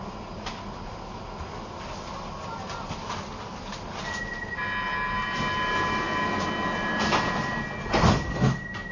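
Stockholm metro train heard from inside the car while running: a steady rumble with scattered clicks from the track. About halfway through, a high, steady whine of several tones sets in and grows louder. Two heavy knocks come shortly before the end.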